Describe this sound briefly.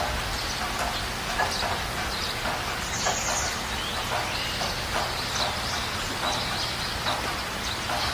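Outdoor ambience.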